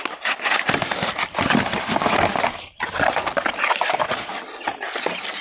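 Cardboard boxes and packaging being handled: irregular knocks, scrapes and rustles as a small carton is lifted out of a larger box and opened.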